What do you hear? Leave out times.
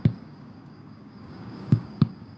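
Crickets chirping in a steady high trill over a continuous low rumbling noise.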